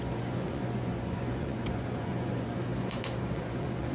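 Plastic buttons on a TV remote clicking under a thumb: one click about half a second in, then two quick, louder clicks a little after three seconds, over a steady low hum.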